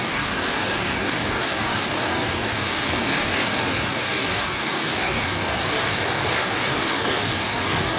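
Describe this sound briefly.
Container freight train's wagons rolling past close by at a steady speed: a loud, even rolling noise of steel wheels on the rails that holds constant throughout.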